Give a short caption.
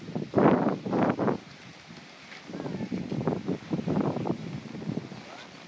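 Wind buffeting the microphone, mixed with skis scraping and sliding over packed snow in irregular surges.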